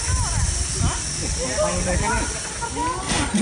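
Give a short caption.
Indistinct voices of several people talking in the background over a steady hiss.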